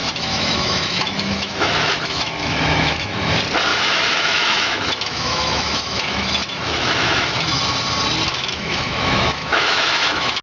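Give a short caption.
Keck-Gonnerman steam traction engine running under load, belted to a sawmill, with a steady rhythmic mechanical clatter and beat.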